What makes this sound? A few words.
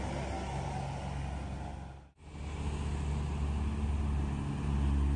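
bus engine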